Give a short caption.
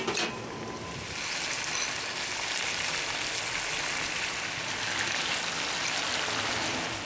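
Lamb and chestnuts frying in a wide pan with a steady sizzle. A utensil knocks and scrapes against the pan now and then while the food is stirred.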